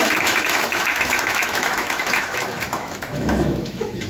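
Audience applause with many hands clapping, dying away about three seconds in.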